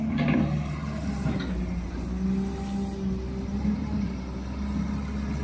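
Caterpillar E180 hydraulic excavator's diesel engine running steadily while the machine works, with a short knock a little under half a second in.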